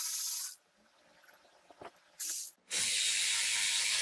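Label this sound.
power ratchet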